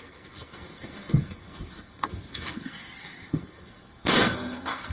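A few light knocks and bumps, then one loud bang about four seconds in that fades quickly.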